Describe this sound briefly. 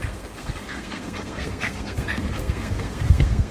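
Shiba Inu dog panting in quick, rhythmic breaths.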